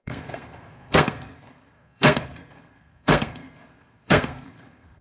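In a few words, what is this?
shotgun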